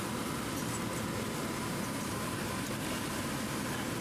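Steady low rumble of street traffic, with a faint click of metal tongs against the aluminium wok about three seconds in.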